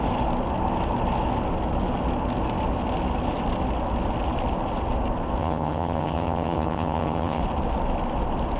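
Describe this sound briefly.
A car driving in rain: a steady low rumble of road and engine noise with an even hiss from the tyres on the wet road, unchanging throughout.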